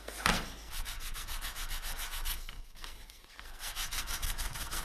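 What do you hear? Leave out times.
Leather pieces being worked by hand, with quick, repeated scraping and rubbing strokes along their cut edges.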